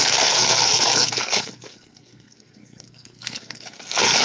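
Plastic poly mailer bag crinkling and rustling as it is handled and pulled open. It stops for about a second and a half in the middle, then starts again.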